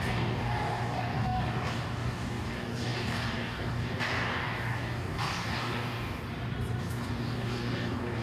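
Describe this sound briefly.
Ice hockey play.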